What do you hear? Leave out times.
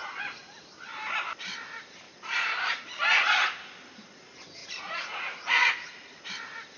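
Several birds giving harsh, repeated squawking calls in quick clusters.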